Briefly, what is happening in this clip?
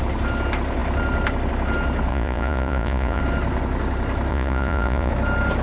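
John Deere 35G mini excavator's diesel engine running under load.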